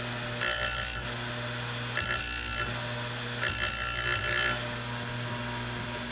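Oregon 510A chainsaw-chain grinder: its electric motor runs steadily while the abrasive wheel is brought down onto the cutter teeth three times, each a short, high, ringing metallic screech of grinding, the last one longest. It is sharpening a dull chain tooth by tooth; after the third grind only the motor is heard.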